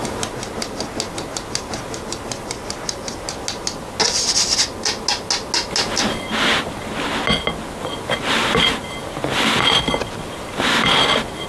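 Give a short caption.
Flour being sifted through a mesh sieve over a glass bowl.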